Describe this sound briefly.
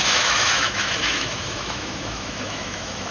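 Outdoor ambience beside a stream: a steady background hiss with several bursts of rustling and a few sharp clicks, and two short runs of high bird chirps.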